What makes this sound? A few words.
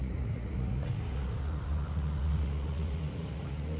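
bus engine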